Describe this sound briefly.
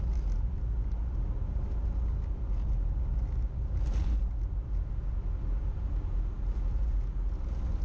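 A car driving on a road: steady engine and road rumble.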